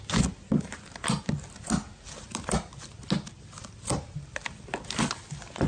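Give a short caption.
Slime worked by hand: first a short stretch of crackly kneading of floam slime with foam beads.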